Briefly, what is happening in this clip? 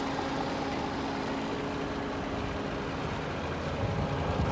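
DAF XF106 tractor unit's PACCAR MX-13 six-cylinder diesel idling steadily.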